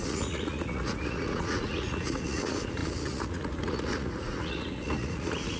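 A hiker's footsteps crunching along a dirt forest trail with leaf litter, about one step every half second.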